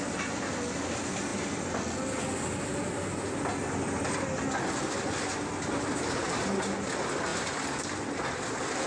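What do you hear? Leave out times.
Caterpillar 328D tracked excavator demolishing a wood-frame building: its diesel engine and hydraulics run under load while the bucket crunches and tears through splintering lumber, sheet metal and debris, a dense clatter of cracking and scraping.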